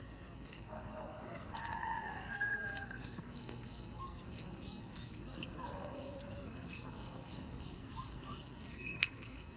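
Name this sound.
rooster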